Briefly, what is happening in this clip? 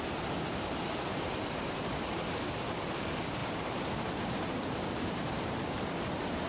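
Swollen stream rushing and cascading over rocks: a steady, unbroken noise of water.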